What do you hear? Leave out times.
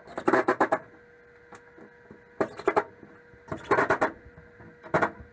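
Drywall patching work.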